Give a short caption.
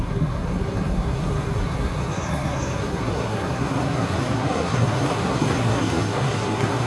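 Small motor scooter running along a road.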